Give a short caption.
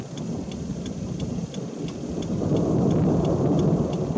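Thunderstorm noise: a steady rush.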